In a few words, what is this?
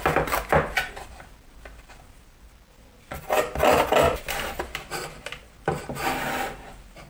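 hand tools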